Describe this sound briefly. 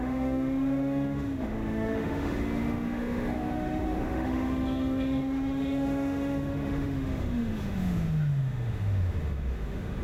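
K24-swapped 8th-gen Honda Civic Si's four-cylinder engine heard from inside the cabin in a highway roll race. It pulls with slowly rising revs.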